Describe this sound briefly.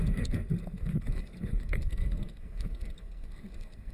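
Scuffling, rubbing and repeated knocks on a helmet camera as a woolly ram butts and shoves against a dirt-bike rider and his motorcycle.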